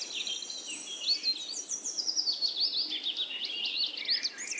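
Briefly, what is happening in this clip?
Birdsong: long phrases of rapid chirps and trills, with short pauses between the phrases.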